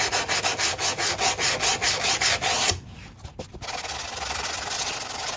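G10 windsurf fin being hand-sanded with 240-grit sandpaper to smooth out the scratches left by 180 grit. Quick back-and-forth strokes come about six or seven a second and stop about two and a half seconds in; a second later a steadier, quieter rubbing starts.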